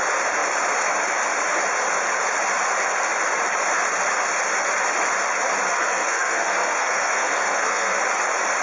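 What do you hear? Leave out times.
Several streams of water pouring from spouts in a stone wall and splashing onto the stone ground below: a steady, unbroken rush of falling water.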